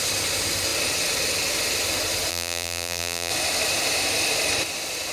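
A wooden workpiece being squared off on a spinning wood lathe: a steady hiss from the cut. It weakens a little about four and a half seconds in and stops just before the end.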